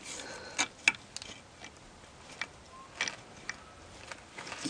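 A few scattered light clicks and taps of a metal caliper being slid open and closed onto a turned metal workpiece: a measurement of the diameter.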